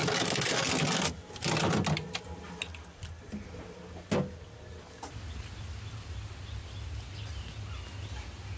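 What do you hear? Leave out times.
Refrigerator freezer compartment being opened and handled.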